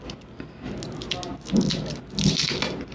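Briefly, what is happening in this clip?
Lollipop wrapper crinkling and tearing as fingers peel it off a round hard-candy lollipop.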